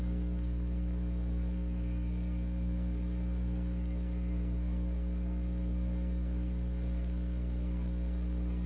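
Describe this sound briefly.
Steady electrical mains hum and buzz, a stack of low tones that does not change.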